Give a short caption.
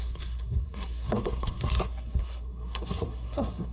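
Handling noise as fingers in a thin plastic glove work at a windshield washer pump's plastic electrical connector, trying to release its locking tab: irregular plastic clicks, taps and rustles.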